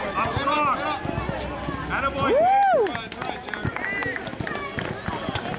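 Players and onlookers shouting and calling out during a youth basketball game, with running footsteps on the court. A single long yell that rises and falls about two seconds in is the loudest sound.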